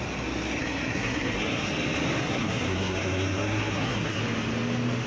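Road traffic, with a large vehicle's engine running close by. The noise swells about half a second in and eases off near the end.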